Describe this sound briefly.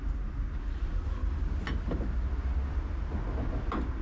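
Two-axle vintage electric tram running along the track, heard from the driver's cab: a steady low rumble broken by about four short sharp knocks.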